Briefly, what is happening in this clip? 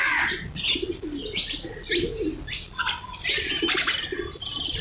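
House sparrows chirping over and over, with lower, shorter calls repeating underneath.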